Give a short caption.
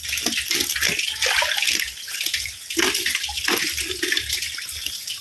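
Water splashing and dripping around live fish handled in a plastic basket, with many short splashes over a steady watery hiss.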